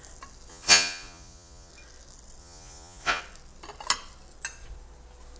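A small glass Pyrex dish being knocked against and handled over a ceramic plate while a muffin is turned out of it. There is one sharp clack with a brief ring about half a second in, then a few lighter clinks and taps.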